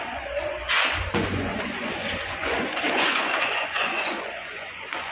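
Paddy seedling tray sowing machine running, with soil pouring from its hopper onto plastic seedling trays moving on the conveyor, and a sharp clatter of plastic trays about a second in.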